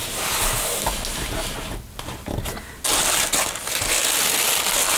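Orange tissue paper rustling and crinkling as hands fold it back inside a cardboard box. Soft at first, a brief lull about two seconds in, then louder, busier crinkling for the last couple of seconds.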